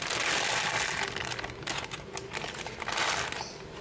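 Clear plastic packing bag crinkling as it is handled and pulled off a multimeter: a dense rustle for about the first second, then scattered crackles with one more brief burst about three seconds in.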